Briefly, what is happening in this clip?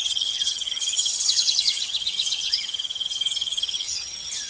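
Chorus of crickets and other insects.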